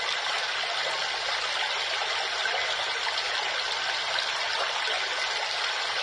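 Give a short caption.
Waterfall: a steady, unbroken rush of falling water, mostly hiss with little deep rumble.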